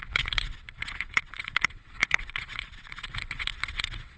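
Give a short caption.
Mountain bike descending a rocky dirt trail: a continuous rumble and hiss of tyres over dirt and stones, with frequent sharp knocks and rattles as the bike hits rocks.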